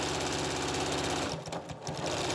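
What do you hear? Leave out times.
Janome electric sewing machine stitching bias-tape trim onto a cuff, running in bursts at a steady speed.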